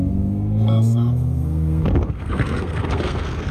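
2008 Honda Civic Si's 2.0-litre four-cylinder engine heard from inside the cabin, its revs climbing steadily as the car accelerates. About one and a half seconds in this gives way to a loud rush of wind on the microphone from a moving car with its window open.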